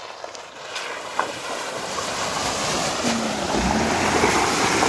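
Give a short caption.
Ford F-150 pickup truck driving through a shallow muddy puddle, its tyres splashing through the water and its engine running as it comes closer.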